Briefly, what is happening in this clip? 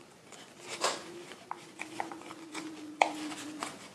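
Thick Stark origami paper rustling and crinkling as hands press and flatten its box-pleated accordion folds, with a few sharp crackles along the way. A faint low hum comes and goes underneath.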